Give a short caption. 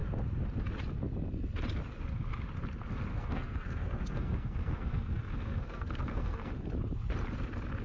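Heavy wind buffeting on the microphone of a camera riding along on a mountain bike at speed down a trail, with a few sharp knocks and clatters from the bike over the bumps.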